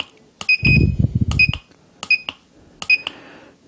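SigmaProbe circuit tester giving a short high beep at each press of its down button, about six beeps roughly three-quarters of a second apart, each with a faint click. Each press steps the output voltage setting down by half a volt toward zero. A low rumble comes in around a second in.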